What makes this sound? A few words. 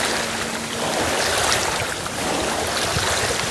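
waves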